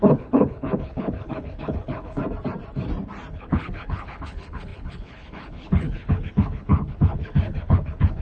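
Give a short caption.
A damp cloth scrubbing a van roof back and forth in rapid strokes, cleaning a patch so Sikaflex adhesive will bond.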